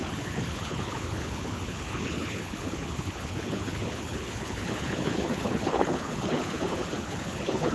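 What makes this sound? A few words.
wind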